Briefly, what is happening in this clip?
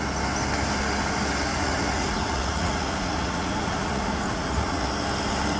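Kubota M6040SU tractor's four-cylinder diesel engine running steadily as it cultivates a flooded, muddy paddy.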